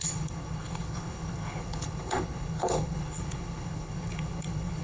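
Power Rangers Legacy Collection Dragonzord and Megazord toy parts being handled and fitted together: a handful of sharp clicks and knocks, the loudest nearly three seconds in.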